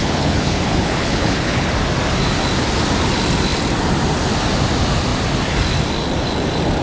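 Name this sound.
river water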